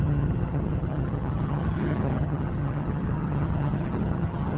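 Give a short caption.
Steady wind rush on the microphone and road and engine noise from a vehicle moving along a highway.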